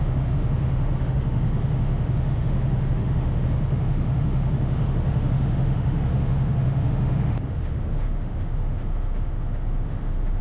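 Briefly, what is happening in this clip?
Truck engine and road noise heard from inside the cab while driving, a steady low hum.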